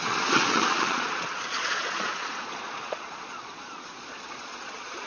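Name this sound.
waves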